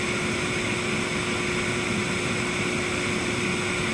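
Steady whir of lab equipment cooling fans, with a constant low hum tone over an even hiss.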